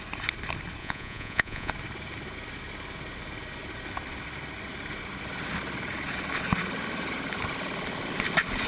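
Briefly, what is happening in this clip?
A helicopter running steadily while parked on the ground, heard from inside its cabin, with scattered knocks and clatter.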